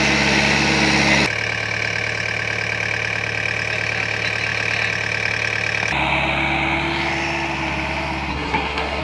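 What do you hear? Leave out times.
SDLG mini excavator's diesel engine running steadily while it digs and moves soil, the note shifting abruptly a few times.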